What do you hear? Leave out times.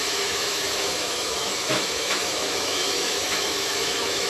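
Handheld hair dryer blowing steadily while hair is brushed through.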